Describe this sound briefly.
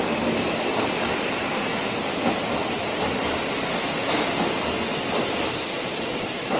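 Sanyo Electric Railway 5000-series electric train pulling out and accelerating: its motor whine rises steadily in pitch over the rumble of wheels on rail, growing louder as the cars pass.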